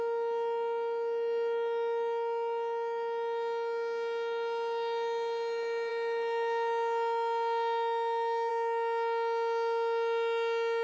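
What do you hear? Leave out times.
American Signal T-128 rotating tornado siren sounding a steady single-tone alert signal, its pitch held constant.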